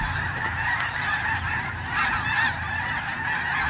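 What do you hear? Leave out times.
A large flock of geese calling continuously, a dense chorus of many overlapping honks.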